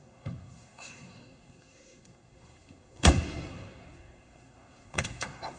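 A door slamming once, loud and sudden, about three seconds in, with a long echo off a large hall. A few quicker knocks follow about two seconds later.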